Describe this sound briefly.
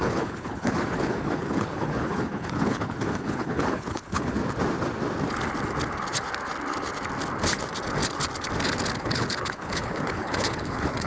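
Storm wind buffeting the microphone in irregular gusts, over the steady rumble of heavy breaking surf.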